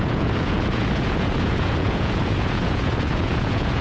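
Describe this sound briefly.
Steady wind rush buffeting a camera mounted low on the side of a moving 1971 GMC Sierra pickup, with the truck's driving noise underneath. The sound holds even with no changes.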